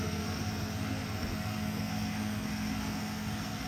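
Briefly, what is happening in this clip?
Two FDM 3D printers, a Snapmaker 2.0 A350T and a Prusa Mini+, running side by side: a steady whir of cooling fans and a hum, with the whine of the stepper motors shifting in pitch as the print heads move.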